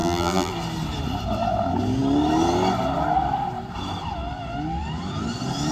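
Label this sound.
car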